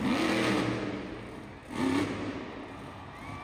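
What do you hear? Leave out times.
Monster truck engines running with a steady drone.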